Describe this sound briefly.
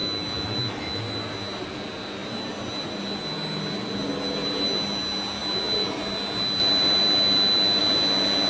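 Routech Oikos CNC beam-processing center running and machining a timber beam: a steady high machine whine mixed with sawing noise.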